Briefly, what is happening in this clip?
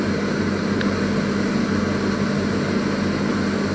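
Panasonic inverter microwave oven running with its top grill elements on: a steady hum with a low tone and fan noise.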